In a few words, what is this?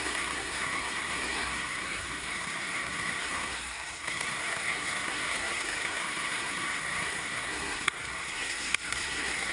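go-kart engine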